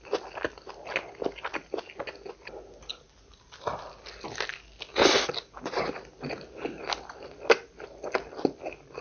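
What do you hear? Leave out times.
Close-miked biting and chewing of a Korean rice burger, a burger whose buns are pressed rice patties, with crisp lettuce: irregular crunching mouthfuls.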